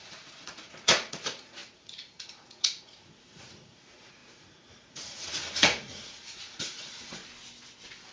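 Packaging being handled inside a large shipping box: scattered rustles and scrapes of cardboard and foam with a few sharp knocks, the loudest about a second in, about two and a half seconds in and about five and a half seconds in.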